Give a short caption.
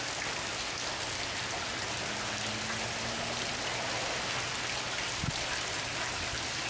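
Steady rain falling, an even hiss.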